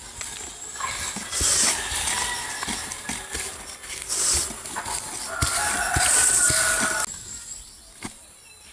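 A rooster crowing, loudest about five and a half seconds in, over short scrapes and knocks of a small hand digging tool working the soil.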